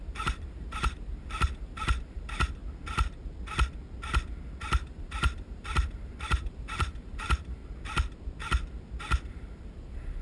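AK-style airsoft rifle firing single shots at a steady pace, just under two sharp clicks a second, stopping shortly before the end.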